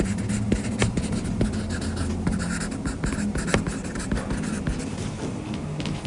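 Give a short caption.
A stylus writing on a tablet's glass screen: faint, irregular taps and scratches of the pen tip as handwriting is added stroke by stroke.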